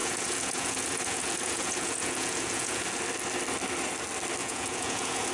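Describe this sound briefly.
Cornbread batter frying in hot oil in a preheated cast iron skillet: a steady crackling sizzle, the hot oil crisping the crust. A faint steady hum runs underneath.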